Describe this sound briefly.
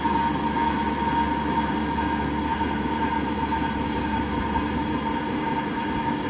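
Electric drive motor of a Ravaglioli two-post car lift running steadily as the lift carriages and arms lower, a constant whine over a steady hum.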